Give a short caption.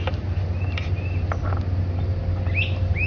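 Birds chirping outdoors.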